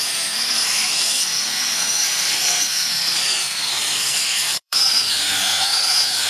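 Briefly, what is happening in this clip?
Angle grinder with a sanding disc grinding a spring-steel blade.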